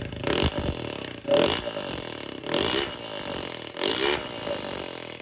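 Single-cylinder engine of a 130cc Honda Beat scooter with a newly made race exhaust, revved in four short throttle blips about a second apart, each rising and falling in pitch.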